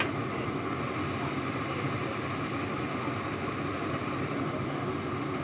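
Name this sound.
background hum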